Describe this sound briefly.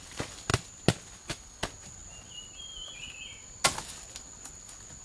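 Bare feet shuffling and stepping through dry leaf litter, with several sharp cracks and knocks as a woven basket is handled beside a bamboo frame.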